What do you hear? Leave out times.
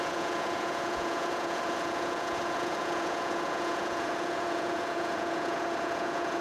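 Monarch 16-inch engine lathe running steadily as its power feed takes a facing cut across a flame-cut steel plate in the three-jaw chuck.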